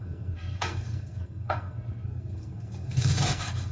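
Chef's knife cutting a bundle of garlic chives on a cutting board: two light knife taps, then a louder slicing cut through the bundle about three seconds in, over a steady low hum.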